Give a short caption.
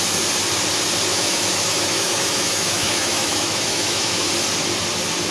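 Automated welding gantry at work.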